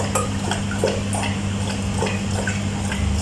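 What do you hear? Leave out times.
Dogs eating and drinking from bowls on a tiled floor: faint, irregular little clicks and clinks, over a steady low hum.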